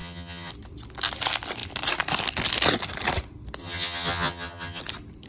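A foil wrapper of a 1998 Collector's Choice baseball card pack being torn open and crinkled by hand, in irregular crackling bursts from about a second in, with a second burst near the end.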